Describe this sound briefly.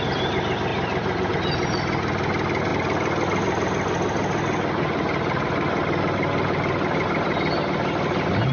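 Tractor engine running steadily.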